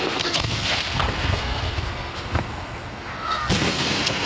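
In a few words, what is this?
fireworks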